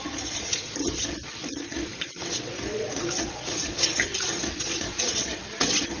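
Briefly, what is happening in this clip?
Chana dal cooking water (kat) going into hot fried masala in a steel kadai.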